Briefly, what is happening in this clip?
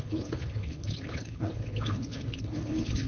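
Kitchen tap water running into a stainless steel sink, splashing over raw fish steaks on a plate as they are rubbed and rinsed by hand.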